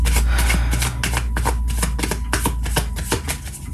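A deck of tarot cards being shuffled by hand: a quick, irregular run of card snaps and slides.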